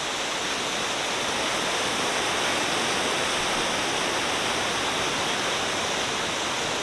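Whitewater rapids rushing over rock ledges in a river gorge: a steady, loud, unbroken rush of water.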